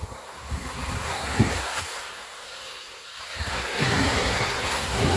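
Wind buffeting the microphone over small sea waves washing ashore. It eases off for a moment around the middle, picks up again, and has a short bump near the end.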